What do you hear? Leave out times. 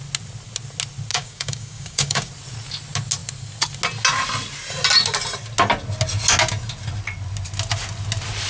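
Fire catching in a wood stove.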